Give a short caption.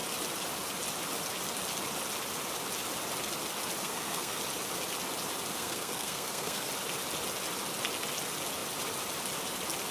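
Steady rain: a continuous even hiss with fine scattered drop ticks.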